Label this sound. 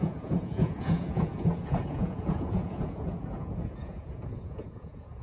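steam train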